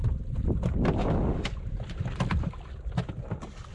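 Wind buffeting the microphone and water lapping against a wooden fishing boat, with scattered small knocks and clicks from handling the line on board.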